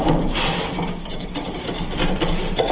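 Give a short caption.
Firebricks being slid and scraped into place in a wood stove's firebox, rough brick rubbing against brick and the steel stove body, with frequent short knocks as they settle and a few brief pauses.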